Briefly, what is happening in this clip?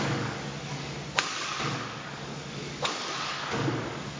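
Li-Ning Windstorm 72 badminton racket striking shuttlecocks over and over.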